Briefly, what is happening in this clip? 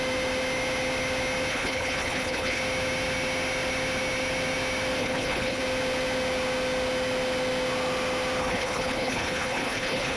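Electric motor and propeller of an Electrafun RC plane heard from a camera on its nose: a steady high whine under heavy wind rush.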